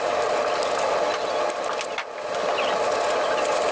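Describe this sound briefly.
Scissors snipping through a paper template, a run of small crisp clicks with a few sharper snips, over a steady mechanical hum.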